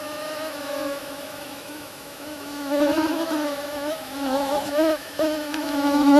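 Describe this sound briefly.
Mosquitoes whining close to the microphone, the pitch wavering and the sound swelling and fading as they fly around. There are a few short clicks as well.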